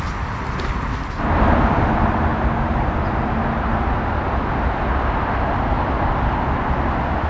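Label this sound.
ambient noise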